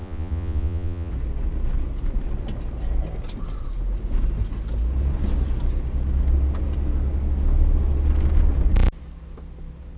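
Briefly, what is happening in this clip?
Vehicle engine and drivetrain rumbling steadily under load while driving through deep snow on a woodland trail.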